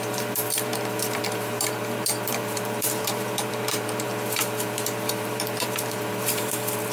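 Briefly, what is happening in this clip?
Irregular small metal clicks and light taps as starter parts and a small wrench are handled and fitted together, with a steady low hum underneath.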